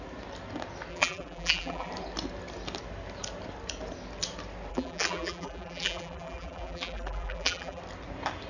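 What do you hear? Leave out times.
Close-up chewing and biting of fish curry and rice eaten by hand: many short, wet mouth clicks and smacks.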